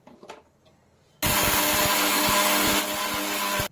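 A few light clicks as the steel jar and lid of a Preethi Zodiac mixer grinder are set in place. Then its motor runs loudly and steadily for about two and a half seconds, grinding roasted urad dal to flour, a little quieter for the last second, and cuts off suddenly.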